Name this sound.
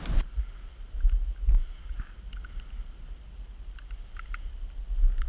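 shotgun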